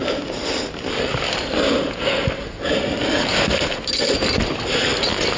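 A climber's breathing close to the microphone while scrambling on rock, with scuffs of hands on the rock and a few short, light knocks.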